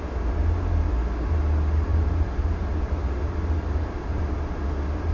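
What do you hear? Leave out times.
Steady low rumble of background noise picked up by the microphone, with no speech.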